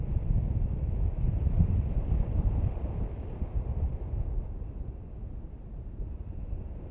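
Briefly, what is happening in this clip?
Wind buffeting the camera microphone of a paraglider in flight.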